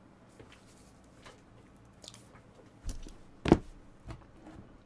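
A sealed, shrink-wrapped trading-card hobby box being handled and set down on a rubber play mat: a soft rustle about three seconds in, then one sharp knock as it lands, with small handling sounds after.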